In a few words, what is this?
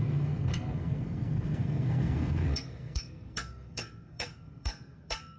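hammer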